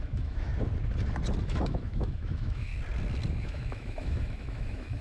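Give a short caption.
Wind buffeting the microphone while riding a mountain bike on a dirt trail, with frequent short rattles and knocks from the bike over rough ground.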